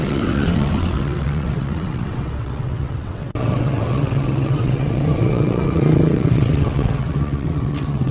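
Street traffic: motorcycle and car engines running and passing close by, with a brief dropout in the sound about three seconds in.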